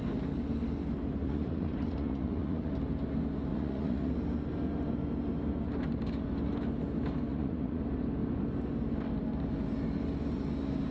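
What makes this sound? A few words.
forestry machine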